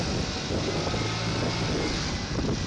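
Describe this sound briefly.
Wind rushing over the microphone on a moving moped, with the engine running steadily underneath.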